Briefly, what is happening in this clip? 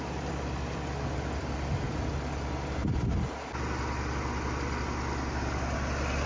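Carrier Comfort (25HCE) 3-ton heat pump outdoor unit running in heat mode: a steady low hum from its LG scroll compressor and condenser fan.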